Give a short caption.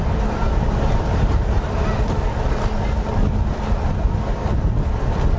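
Snaefell Mountain Railway electric tramcar running along the track, heard from on board: a steady heavy rumble of wheels and motors with a hum under it, wind buffeting the microphone, and a few sharp clicks from the rails.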